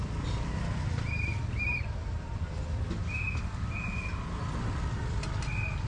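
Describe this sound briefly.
Street traffic ambience with a steady low rumble, overlaid by short, high whistle-like peeps in twos, the last one held longer.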